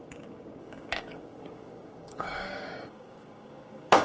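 A tequila slammer: a shot glass of tequila topped with tonic water, covered with a tissue, slammed down hard on the tabletop, a single sharp bang near the end that is the loudest sound. Before it come a light knock of glass on the table and a brief hiss.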